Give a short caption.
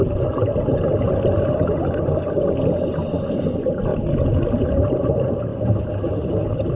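Underwater sound through a submerged camera.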